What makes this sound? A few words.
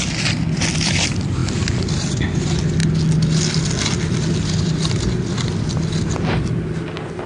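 dry leaves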